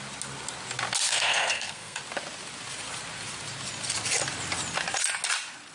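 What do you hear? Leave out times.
Scattered plastic clicks and clacks from a toy blaster being handled and cocked.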